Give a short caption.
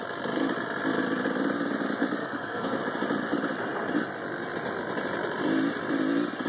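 Small off-road vehicle engine running and revving.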